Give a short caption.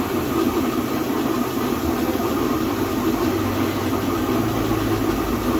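Air compressor motor running steadily, with the hiss of a gravity-feed air spray gun spraying paint.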